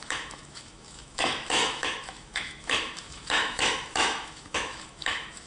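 Metal spoon stirring a soft crab filling in a ceramic bowl, clicking against the bowl about a dozen times in an irregular series.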